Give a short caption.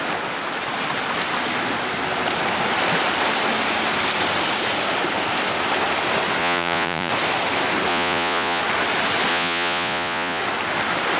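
Ocean surf washing onto a beach.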